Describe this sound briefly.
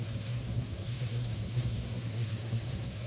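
Shrimp, abalone and scallops sizzling on a hot teppanyaki steel griddle, with light ticks and scrapes of a metal spatula, knife and fork on the plate.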